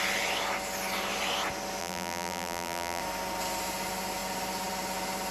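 Carpet extraction machine's vacuum motor running with a steady whine over a constant rush of air. In the first two seconds the rush swells and fades twice, as the suction changes.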